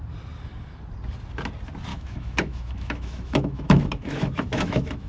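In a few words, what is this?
truck fender panel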